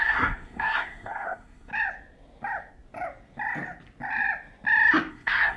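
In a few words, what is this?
dog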